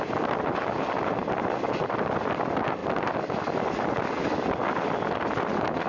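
Passenger train running at speed, heard from an open carriage window: a loud, steady rumble of wheels on rail with irregular clatter, and wind buffeting the microphone.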